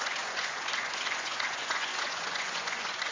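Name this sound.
audience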